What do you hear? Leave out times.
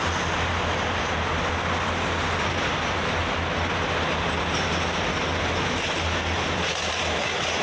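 Diesel railcar express train approaching and passing close: its diesel engines run under a steady din of rail noise.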